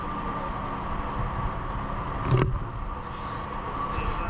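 A motor running steadily, with a low rumble and a steady hum; a single knock about two and a half seconds in.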